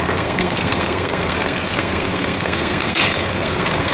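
Sauce simmering faintly in a wok, with a light metal click just past three seconds in as the wire strainer knocks against the pan.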